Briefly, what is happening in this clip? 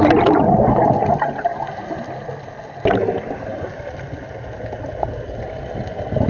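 Scuba regulator exhaust bubbles heard underwater.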